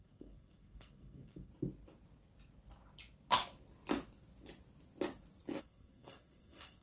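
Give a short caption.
Close-up eating sounds: chewing and crunching crisp deep-fried mackerel and raw side vegetables, eaten by hand. An uneven string of sharp crunches and clicks.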